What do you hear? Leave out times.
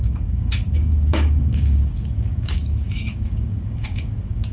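Light clicks and taps of hands handling a plastic camera battery charger and its cord.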